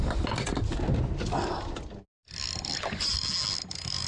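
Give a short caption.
Irregular knocks and clicks of gear being handled.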